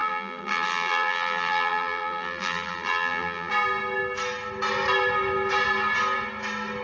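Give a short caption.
The church tower's bells are rung all together in a Spanish volteo general, the bells swung full circle.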